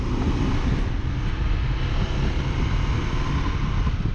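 Motorcycle riding at speed on a wet road: a steady rush of wind and road noise with the engine running underneath.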